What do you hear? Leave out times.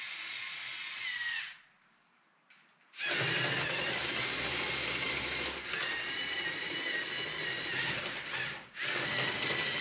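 Small electric motors of a LEGO Technic RC straddle carrier whining through their gears as it drives on its tracks and works its container spreader.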